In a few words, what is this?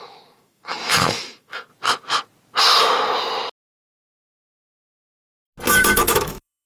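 snoring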